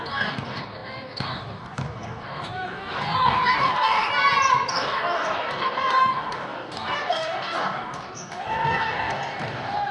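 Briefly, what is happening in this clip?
A basketball being dribbled on a hardwood gym floor, short repeated bounces, under players' and spectators' shouts and calls that echo in the gymnasium.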